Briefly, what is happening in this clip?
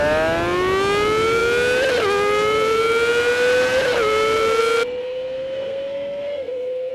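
Sport motorcycle engine at full throttle in a flyby.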